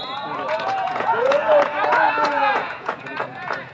Duino-Aurisina TS, Italien - Duino-Aurisina - End of local soccer game
Local soccer game (Campionale regionale dilettanti, promozione girone B) between Sistiana Duino Aurisina (hosts) and Domio (guests). The game started at 4pm. Domio wins 2:1, no goals during the recording.
[Sony PCM-D100 with Beyerdynamic MCE 82]
Italy, 10 September 2016, 18:03